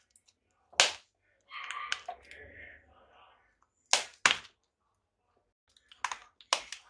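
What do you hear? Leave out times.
Garden shears snipping through Premna roots under a nursery pot: about nine sharp cracks in irregular groups, with rustling between them.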